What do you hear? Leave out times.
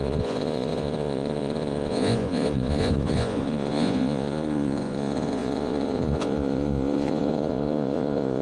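Radio-control model airplane's piston engine revved loudly to a high, steady full-throttle pitch.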